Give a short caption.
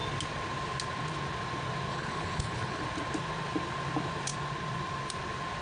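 Steady mechanical hum with a thin high whine, broken by about six small sharp clicks in the first two-thirds as hands handle the phone's plastic case and parts.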